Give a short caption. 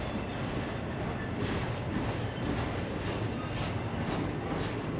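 Intermodal container train cars rolling steadily past, wheels clicking over the rail joints, the clicks coming more often in the later part.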